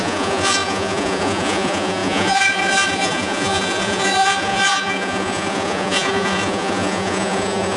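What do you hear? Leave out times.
Industrial robot trimming a plastic car dashboard: steady, loud machine noise from the cutting tool.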